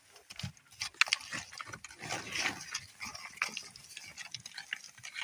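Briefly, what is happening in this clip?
Bison feeding at close range.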